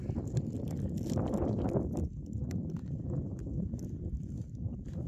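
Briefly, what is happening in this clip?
Outdoor wind rumbling on a handheld phone microphone, with scattered crunching clicks and handling noise as the camera moves over rough lava.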